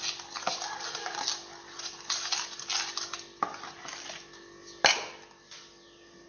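A steel spoon stirring a wet curd mixture in a stainless steel bowl, scraping and clinking against the sides, with one sharp clank about five seconds in before the stirring quietens. A faint steady hum runs underneath.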